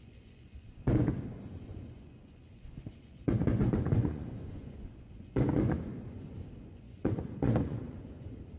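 Aerial fireworks shells bursting: five heavy booms spaced one to two seconds apart, two of them followed by a quick run of smaller cracks.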